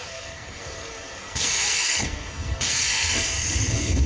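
Seibu 2000 series electric train's underfloor equipment releasing compressed air: a sudden sharp hiss about one and a half seconds in, then a second longer hiss, while a low rumble builds near the end.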